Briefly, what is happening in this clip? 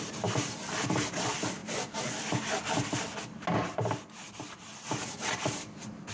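Solvent-dampened paper towel scrubbing paint overspray off a wooden cabinet surface, in repeated rubbing strokes.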